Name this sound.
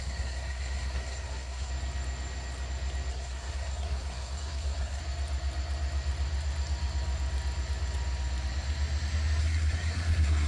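diesel locomotive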